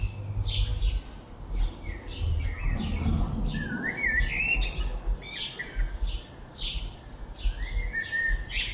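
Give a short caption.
Small birds chirping and twittering: many short, quick calls one after another, over a faint low rumble.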